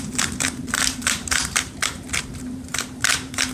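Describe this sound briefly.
Stickerless 3x3 speed cube being turned quickly by hand.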